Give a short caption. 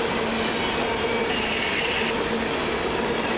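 Coal hopper cars of a long freight train rolling past, their steel wheels clicking over the rail joints in a continuous rumble, with a steady droning tone underneath.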